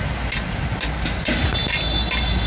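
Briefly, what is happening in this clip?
Preheating burner running at a thermite rail-weld mould.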